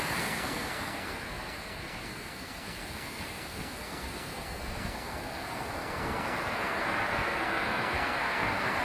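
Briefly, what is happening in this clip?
Rough sea breaking heavily on a shingle beach.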